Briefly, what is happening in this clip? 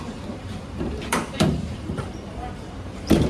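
Tailgate of a Ford Ranger pickup being unlatched and lowered.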